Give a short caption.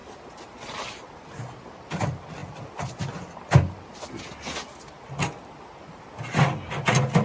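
Portable folding metal tent stove being unfolded and put together by hand: irregular clanks, knocks and rattles of metal parts.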